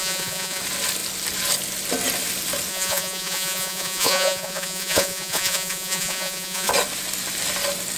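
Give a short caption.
Chopped cabbage sizzling in drippings and butter in a cast-iron skillet, with a steady hiss. A wooden spoon scrapes and knocks against the pan now and then as the cabbage is stirred.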